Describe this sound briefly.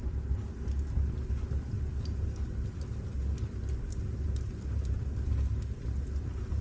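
Wood logs burning in a fireplace.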